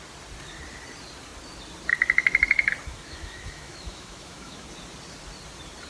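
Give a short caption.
An animal call.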